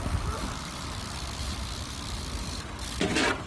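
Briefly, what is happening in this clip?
BMX bike tyres rolling on a concrete skatepark surface.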